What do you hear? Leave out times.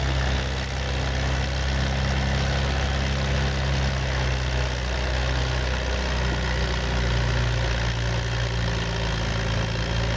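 Red Farmall antique tractor's engine running steadily while hitched to a pulling sled.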